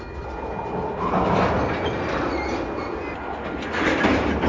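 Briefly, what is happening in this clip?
Railcar couplers banging together as slack runs in and out along a string of tank cars coupled to a locomotive.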